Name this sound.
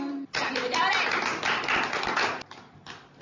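clapping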